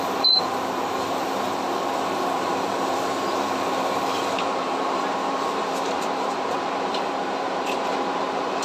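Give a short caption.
Milk tea simmering in a pot on a turned-down stove.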